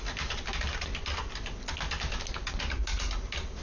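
Typing on a computer keyboard: a steady run of key clicks as a terminal command is typed, with a few louder strokes near the end.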